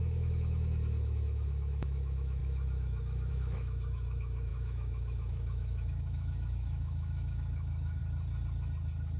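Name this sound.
outboard motor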